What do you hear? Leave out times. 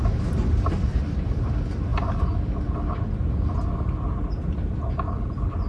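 Strong gusting wind of around 50 to 60 mph from a cold front's passage, heard from indoors as a steady low rumble that swells and eases a little, with faint brief tones and small clicks over it.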